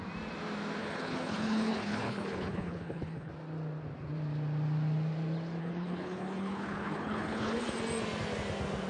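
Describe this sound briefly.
Audi ur-Quattro rally car's turbocharged five-cylinder engine revving hard and passing by at speed, its pitch climbing under acceleration and dropping at each gear change, again and again across several passes.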